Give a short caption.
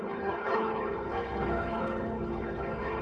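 Church bells ringing a peal, strike after strike in a quick even rhythm with the tones ringing on into each other.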